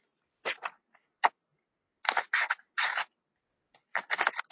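Sheets of paper being handled and shuffled at a desk: a run of short, irregular rustles and clicks with silent gaps between them.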